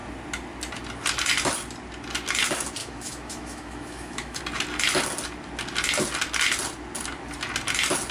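One-peso coins dropped one at a time through an Allan universal coin acceptor, each clinking through the mechanism and landing in a cardboard box below, about one every second or so. The acceptor is being calibrated, sampling each coin to learn what a one-peso coin looks like.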